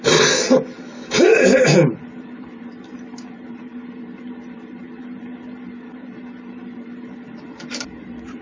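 A person clearing their throat twice, two short loud bursts about a second apart, over a steady low hum. A faint click comes near the end.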